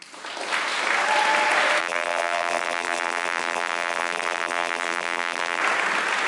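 Audience applauding. The clapping starts under half a second in, swells quickly and holds steady.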